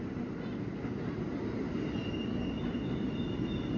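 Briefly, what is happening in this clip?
R46 subway train pulling into the station past the platform: a steady rolling rumble that grows louder as the cars pass.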